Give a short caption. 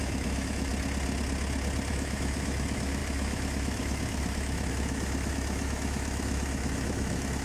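A fishing boat's engine running steadily at a constant speed, a deep continuous drone.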